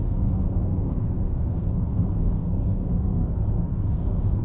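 Steady low road and engine rumble heard from inside the cabin of a moving SUV.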